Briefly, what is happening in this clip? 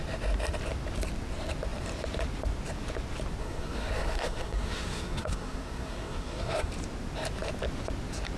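Carving tools cutting wood as a wooden spoon is carved.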